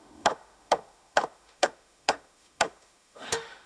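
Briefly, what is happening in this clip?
Hammer striking a wooden 2x6 board.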